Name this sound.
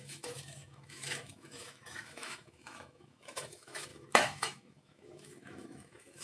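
frying fish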